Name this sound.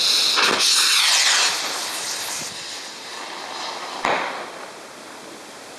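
firework rocket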